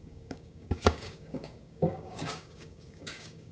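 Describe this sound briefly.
Handling noises from a small paper desiccant packet and a cardboard box with a foam insert. Brief rustles and scattered light knocks and thumps.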